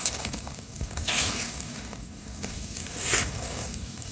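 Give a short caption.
Hands squeezing and crumbling soft, wet red dirt in a basin of muddy water.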